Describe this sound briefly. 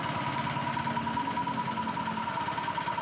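A machine motor running steadily with an even hum and a fast rattle.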